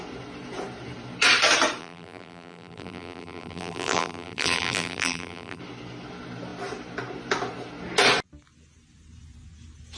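Small potted plants being knocked off a tiled ledge by a cat and clattering onto a hard bathroom floor: several sharp knocks, the loudest about one and a half seconds in and again near five seconds, over a low steady hum.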